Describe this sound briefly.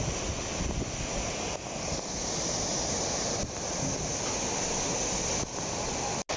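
Storm wind gusting hard, buffeting the microphone.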